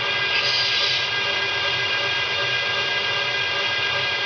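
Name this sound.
lathe sanding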